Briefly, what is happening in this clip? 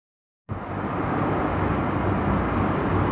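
Airport ambience: a steady, even rush of distant jet engine and vehicle noise.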